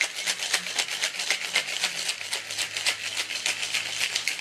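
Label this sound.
cocktail shaker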